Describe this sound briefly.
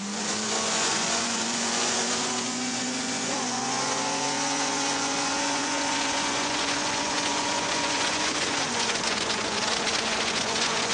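Autocross race car engine heard from inside the cockpit: held at steady revs.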